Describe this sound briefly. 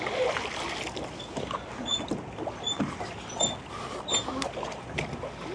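Water lapping and splashing lightly, with scattered small knocks and rustles and a few short high chirps.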